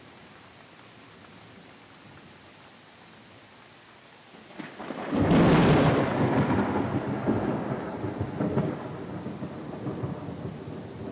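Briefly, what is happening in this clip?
Thunderstorm.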